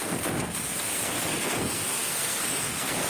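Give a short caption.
Many fireworks going off at close range: a continuous dense crackling of firecrackers and spark fountains, with a steady high hiss and a few heavier low swells.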